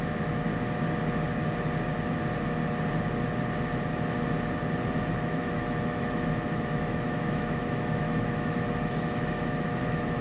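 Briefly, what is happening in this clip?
Wheel loader's diesel engine running at a steady speed: a constant hum with several held tones over a low rumble.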